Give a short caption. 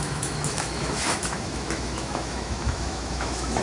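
Footsteps of a small group walking on hard floor and paving: scattered, irregular clicks and scuffs over low background noise.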